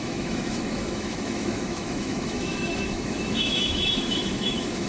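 Steady rumble of city street traffic. From about two and a half seconds in, a high, rapidly pulsing warble sits on top of it.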